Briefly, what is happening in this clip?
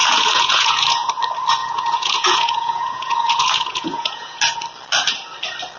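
A dog nosing and pawing at its fabric bed, crunching and rustling.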